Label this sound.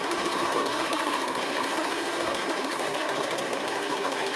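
sewing machine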